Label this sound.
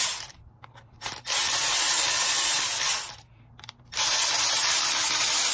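electric ratchet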